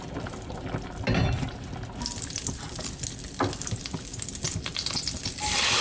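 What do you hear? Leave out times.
Cooking sounds.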